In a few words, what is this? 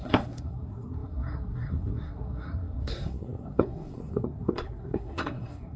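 connector, vehicle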